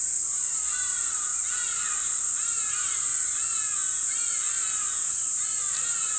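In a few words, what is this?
insects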